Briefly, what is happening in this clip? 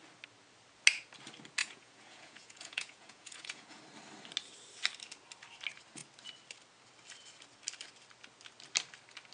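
Pentax ME 35 mm film camera being loaded by hand: soft rustling and scraping of the film cassette and leader, with sharp clicks and snaps of the camera's mechanism scattered through.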